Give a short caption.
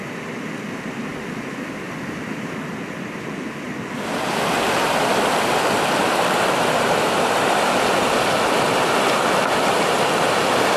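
Rushing water of the Chalhuanca river running fast over stones in rapids, a steady rush.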